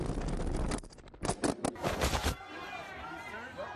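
Smartphone tumbling down a stairwell: about a second of loud rushing, scraping noise, then a quick series of sharp knocks as it strikes the stairs. It cuts off suddenly, and a man's voice follows.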